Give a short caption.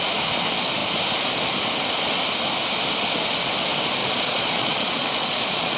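Läubli Elfenzauber conic ground fountain (Vulkan) burning with a loud, steady, even hiss as it sprays gold sparks.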